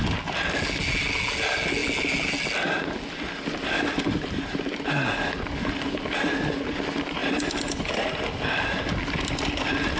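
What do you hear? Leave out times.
Mountain bike riding along a dirt forest trail: tyres rolling over the ground and the bike rattling.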